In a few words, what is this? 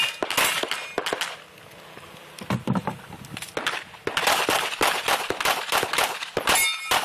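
shotgun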